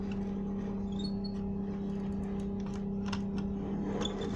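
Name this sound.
circuit board handling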